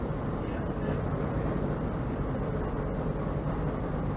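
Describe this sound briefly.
Steady rumble of a moving train heard from inside the carriage: wheels running on the track.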